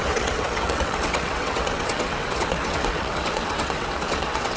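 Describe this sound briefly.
Model train running on the track: the Hornby Railroad Class 59 hauling a rake of hopper wagons, with a steady running whir and many light clicks from the wheels passing over rail joints.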